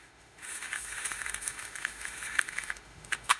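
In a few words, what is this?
candy rattling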